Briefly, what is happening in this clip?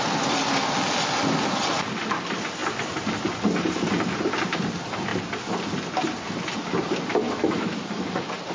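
Garlic soil-cleaning machine running: soil and dry debris pouring and rattling through it as a dense, even hiss.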